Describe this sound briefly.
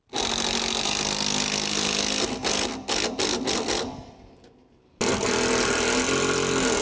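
Cordless drill-driver driving screws into wood, in two runs of the motor.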